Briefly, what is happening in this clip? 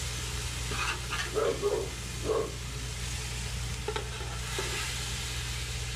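Ground-turkey patties and diced potatoes sizzling on a Blackstone steel flat-top griddle. Metal spatulas scrape and tap on the griddle surface at intervals as the patties are flipped and the potatoes turned, over a steady low hum.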